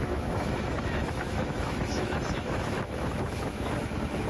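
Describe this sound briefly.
Small fishing boat's motor running steadily while underway, with heavy wind noise on the microphone.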